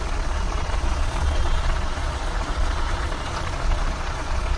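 Onion-tomato masala thinned with water bubbling steadily in a kadhai, with a low rumble underneath. It is cooked without oil or ghee, so it bubbles rather than fries.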